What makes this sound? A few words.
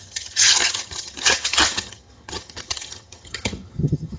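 card pack wrapper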